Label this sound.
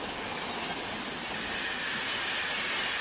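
passenger train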